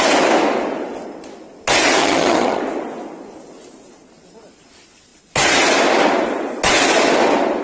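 Five single gunshots at uneven intervals, each a sharp crack followed by a long echoing tail that fades over a second or two.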